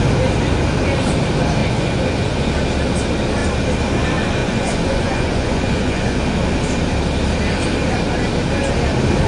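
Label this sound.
bus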